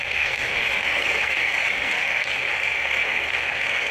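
Loud, steady hiss of noise with no pitch to it, strongest in the upper-middle range.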